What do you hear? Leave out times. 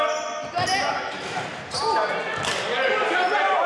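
Basketball dribbled and bounced on a wooden sports-hall floor during live play, with players' and spectators' voices calling out throughout, in a large hall.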